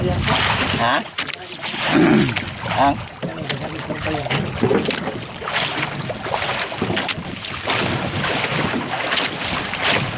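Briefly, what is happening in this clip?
Wind buffeting the microphone in irregular gusts, with sea water splashing around the hull of a small outrigger boat.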